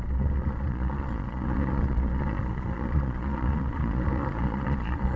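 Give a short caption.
Steady rumble of bicycle tyres on rough asphalt, heard through a bike-mounted camera with wind on the microphone, broken by scattered sharp clicks and knocks.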